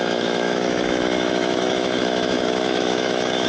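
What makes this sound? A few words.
chainsaw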